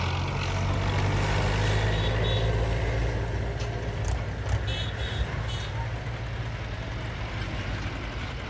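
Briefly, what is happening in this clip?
Mahindra 475 DI tractor's four-cylinder diesel engine running steadily as it pulls a trolley loaded with earth.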